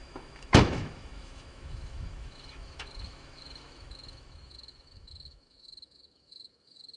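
An SUV's door shut once with a solid thud about half a second in, over a low rumble that drops away about five and a half seconds in. Crickets then chirp in a steady, pulsing high trill.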